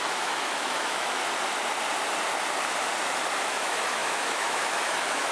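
Shallow mountain river rushing steadily over boulders and gravel.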